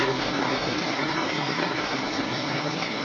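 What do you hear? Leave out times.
CNC wood-turning lathe running, its carbide knife cutting a spinning wooden spindle: a steady machine hum under the cutting noise, changing in tone a few times.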